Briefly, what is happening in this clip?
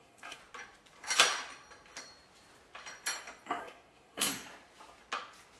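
Steel hand tools clinking against metal: a camshaft counter-holding tool and a ratchet being set onto the exhaust cam sprocket bolt of an Audi 2.0 FSI cylinder head. About ten separate light clinks at an uneven pace, a few ringing briefly.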